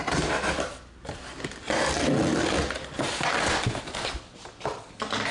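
Box cutter slicing the packing tape on a cardboard shipping box and the flaps being pulled open: several scraping, tearing bursts, the loudest about two seconds in.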